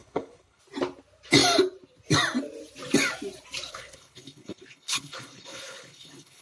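Steel pots and bowls being scrubbed and washed in a stainless-steel kitchen sink, with metal clinking and water splashing. A few loud sharp bursts come between about one and a half and three seconds in.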